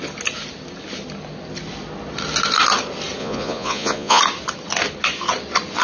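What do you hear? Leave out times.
A person biting into and chewing a raw young papaya stem, crisp crunching with many sharp crackles.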